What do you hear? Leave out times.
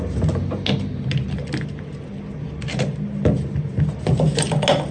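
Plastic housing and internal parts of a Makita DHR243 cordless rotary hammer being handled and fitted together: scattered clicks, taps and knocks.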